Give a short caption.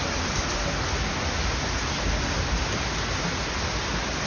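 Heavy rain pouring steadily.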